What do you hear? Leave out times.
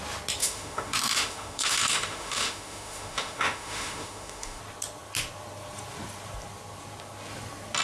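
Plastic K'nex rods and connectors clicking and snapping together as the pieces are handled and fitted.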